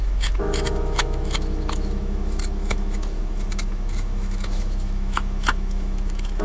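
Japanese carving knife (kogatana) shaving paulownia wood with the grain, a string of small crisp cutting clicks and scrapes as each slice comes off.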